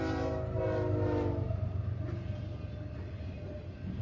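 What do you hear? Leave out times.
Canadian Pacific diesel locomotive sounding its horn.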